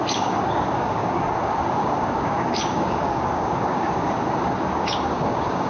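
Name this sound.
woodpecker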